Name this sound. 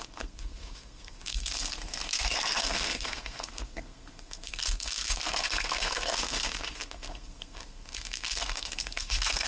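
card pack wrapper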